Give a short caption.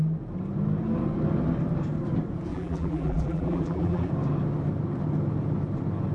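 Mitsubishi Fuso PA-MK25FJ city bus running, heard from inside the cabin.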